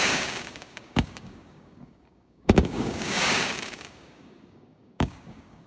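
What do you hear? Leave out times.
Jiang Feng Cai Jin 288-shot fireworks cake firing.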